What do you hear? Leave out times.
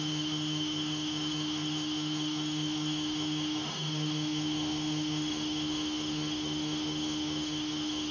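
Small BLDC-motor-driven, belt-driven DIY milling spindle running and engraving a copper-clad circuit board: a steady whine.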